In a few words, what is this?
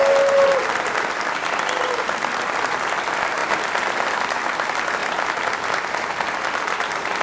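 applause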